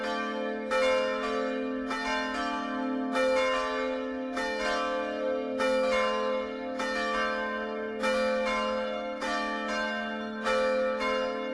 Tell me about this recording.
The Corbais bells, recorded inside the tower.